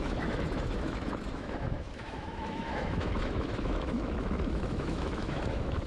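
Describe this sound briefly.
Heavy wind buffeting on a helmet or action-camera microphone while riding a mountain bike down a rough trail, a continuous loud rush with no engine sound.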